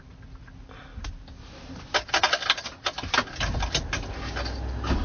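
Keys jangling on the key ring in a vehicle's ignition. A little over halfway through, the engine starts and keeps running, with the keys still jingling over it.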